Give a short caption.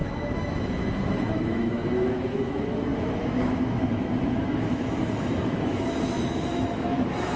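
Stockholm Metro train pulling out of the platform: its motor whine rises in pitch as it picks up speed over a steady rumble of wheels on rail.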